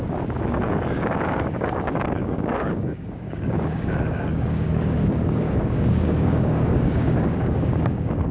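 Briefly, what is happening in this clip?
Motorboat's 130 hp engine running steadily under way, a low drone, with wind buffeting the microphone and water rushing past the hull.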